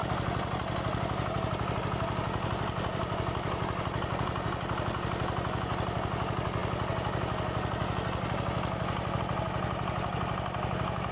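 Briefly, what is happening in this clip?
Walking tractor's single-cylinder diesel engine running steadily under load while pulling a plough through soil, with a fast, even knocking beat.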